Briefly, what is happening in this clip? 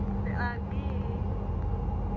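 Palembang LRT electric train heard from inside the car while running: a steady rumble with a steady hum underneath.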